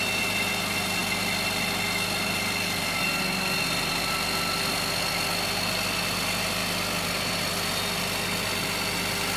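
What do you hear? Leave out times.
1995 Mack CL713 truck's 12.0 L six-cylinder Mack diesel engine idling steadily, with a steady high whine over it.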